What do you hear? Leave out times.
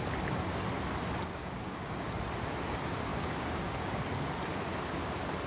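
Steady rain falling.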